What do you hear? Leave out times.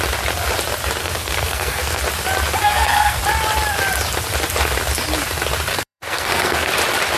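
Small fish sizzling and crackling in oil in a pan over a wood fire.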